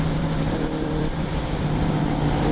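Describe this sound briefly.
Benelli TNT 600i motorcycle engine running under way, its pitch climbing slowly and falling back several times as the rider accelerates and changes gear, over steady wind and road noise.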